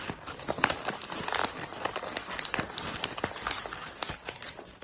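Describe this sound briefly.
A crumpled sheet of paper being handled and opened out by hand.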